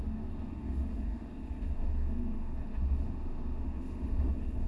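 Excavator's diesel engine and hydraulics running under load, heard from inside the cab: a loud, steady low rumble that swells and eases as the bucket digs and lifts soil.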